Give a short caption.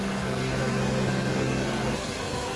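Steady background roar of a train-station concourse, like air handling, with a few faint low hums that come and go.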